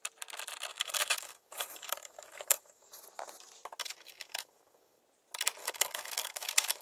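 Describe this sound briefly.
A hand-held socket driver working screws out of plastic interior trim.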